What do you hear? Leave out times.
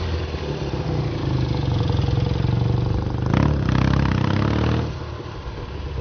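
A 1965 BSA Lightning 650's parallel-twin engine running, its revs rising and falling.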